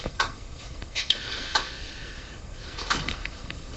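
Gallagher M800 electric fence energizer clicking faintly with each output pulse, a series of sharp ticks about a second or so apart, some in close pairs. It is pulsing normally, the sign of a working unit after repair.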